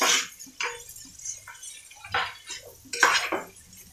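A spatula stirring and scraping vermicelli and vegetables in a pan: several separate scrapes and knocks, the longest and loudest about three seconds in.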